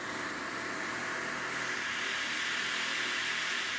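Electric 230 V piston actuator of a stainless-steel walk-on floor skylight running, a steady mechanical whirr as it lifts the glazed lid open; the whirr starts suddenly and fades away near the end.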